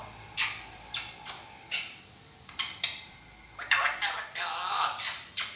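African grey parrot vocalising: a run of short talk-like calls and clicks, about one a second, then two longer calls with bending pitch around four to five seconds in.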